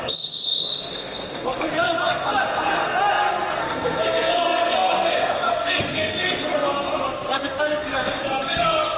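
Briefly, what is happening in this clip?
A futsal ball being kicked and bouncing on a sports-hall floor, with sharp knocks echoing in the large hall. Players' shouts run throughout.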